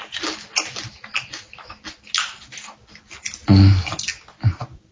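A person chewing and biting food close to the microphone: small irregular wet clicks and crunches. A brief low hum from the eater comes nearly four seconds in.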